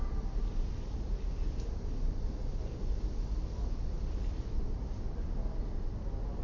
Behind Hart Street, Edinburgh, Edinburgh, UK - Watering the gardens behind the house where Catherine Hogarth was born
This is the sound of a small, green enclave behind the houses of Hart Street. The land is bordered on all sides by tall, Georgian buildings, and divided up into individual gardens. I was on the trail of Catherine Hogarth - the woman who later became Catherine Dickens when she married Charles Dickens - when I found this little patch of green. Catherine was born at 8 Hart Street but, as we learned from a knowledgeable resident, all the houses on the even numbered side of this street were joined together to form a hotel, then divided up again into private residencies, so "Number 8" no longer exists! In trying to hear where Catherine played or grew up as a young girl, the atmosphere of this small green patch and the general ambience of the street is the closest I may get.
22 March 2016